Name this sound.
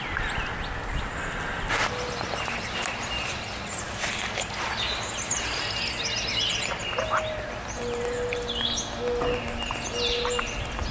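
birds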